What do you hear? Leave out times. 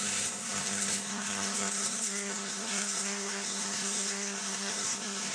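AC TIG welding arc on an aluminium exhaust pipe: a steady buzzing hiss as the seam is welded.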